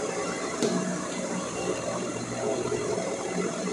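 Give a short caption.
Sewing machine motor switched on and running idle with a steady hum, not stitching, while fabric is handled and smoothed on the table.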